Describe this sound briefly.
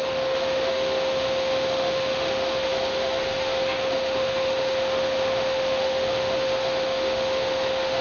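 Canister vacuum cleaner running steadily: a continuous rush of air with a single steady whine from the motor.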